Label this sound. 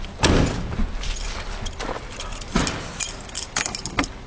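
keys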